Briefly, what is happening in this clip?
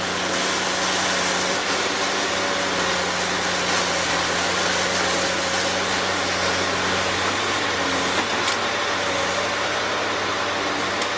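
Caterpillar 385C hydraulic excavator's diesel engine running under load through a dig-and-load cycle, its pitch dipping and rising as the hydraulics swing and dig.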